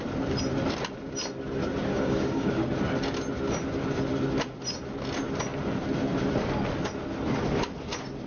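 Vintage electric trolley car running along the track, heard from inside the car: a steady hum from the motors, with irregular clicks and knocks from the wheels and a few brief high squeaks.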